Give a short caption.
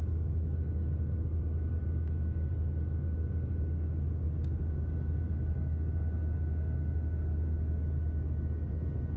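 Airliner cabin noise in flight: a loud, steady, deep drone from the jet engines and airflow.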